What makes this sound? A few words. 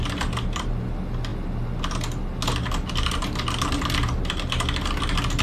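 computer keyboard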